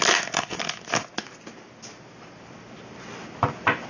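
A foil trading-card pack being torn open and crinkled by hand, loud for about the first second, then dying away. Near the end come two short clicks as the cards are handled.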